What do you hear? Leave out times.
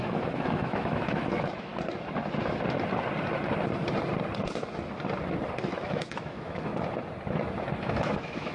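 Many consumer fireworks going off at once across a city: a dense, unbroken crackle of bangs, some near and some far.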